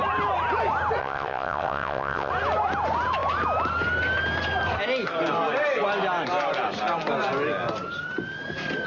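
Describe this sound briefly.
Police siren sounding.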